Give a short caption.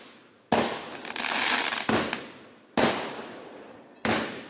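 Consumer aerial fireworks going off.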